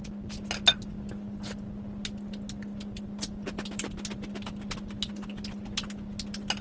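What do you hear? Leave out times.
Scattered light clicks and ticks of chopsticks and a spoon against bowls and plates during a meal, with a steady low hum underneath.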